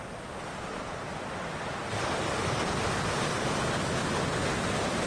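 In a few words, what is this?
ocean surf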